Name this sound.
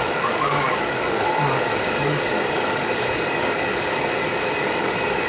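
hair dryer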